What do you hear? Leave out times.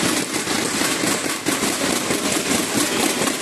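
Large indoor crowd cheering and clapping loudly, a dense wall of shouts with many sharp claps or bangs running through it.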